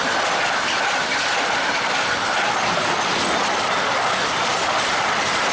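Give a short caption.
Electric-hauled freight trains passing at speed on electrified main line.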